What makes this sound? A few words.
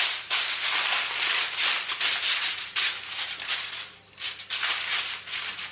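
aluminium foil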